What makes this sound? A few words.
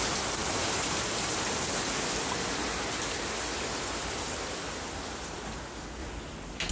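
rain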